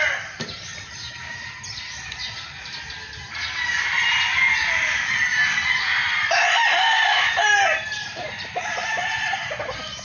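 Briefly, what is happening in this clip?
Gamefowl roosters crowing again and again.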